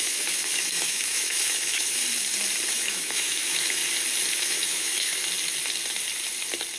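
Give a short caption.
Meat and vegetables sizzling on a charcoal grill: a steady hiss with scattered crackles and pops.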